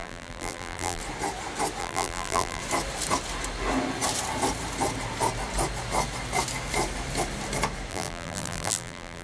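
Large tailor's shears cutting through folded tracksuit fabric and the paper pattern laid on it: a steady run of sharp snips, about two or three a second, with the rustle of paper.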